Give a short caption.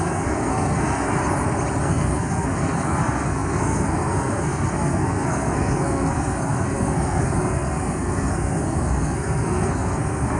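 Steady outdoor ambience of insects chirring, with faint repeated high chirps, over an even low rumble and hiss.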